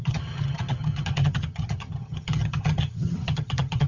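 Typing on a computer keyboard: a quick, irregular run of keystrokes.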